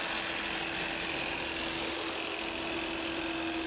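Peterbilt semi truck's diesel engine idling steadily and, for a big rig, very quietly.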